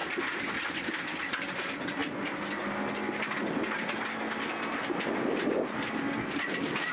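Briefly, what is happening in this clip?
Suzuki Ignis Sport rally car's four-cylinder engine running hard under load, heard from inside the stripped cabin. Its pitch climbs and drops back several times with the gear changes. A dense rattle of gravel pelts the underbody and wheel arches.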